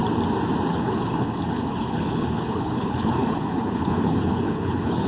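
Steady low rumble inside a parked truck's cab, with no sudden sounds.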